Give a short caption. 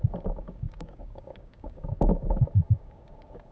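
Underwater sound picked up by a diver's camera: scattered sharp clicks throughout, and four bursts of low, rushing water noise as the diver moves along the seabed.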